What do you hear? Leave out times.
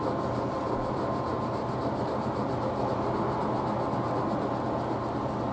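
Ballpoint pen scratching on paper in rapid repeated strokes, drawing close-set hatching lines in one direction.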